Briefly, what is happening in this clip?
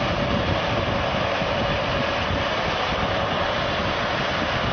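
Claas Lexion 580R combine harvester running at work: a loud, steady drone of engine and machinery with a held hum.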